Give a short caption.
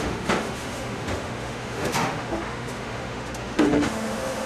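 Kitchen work sounds.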